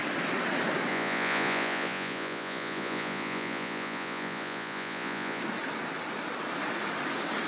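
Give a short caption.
Small sea waves breaking and washing up a sandy beach, the surf rising and falling in slow surges.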